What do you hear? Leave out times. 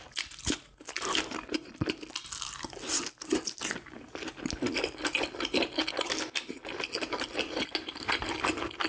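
A person chewing and crunching food close to the microphone: a continuous run of short, irregular clicks and crunches.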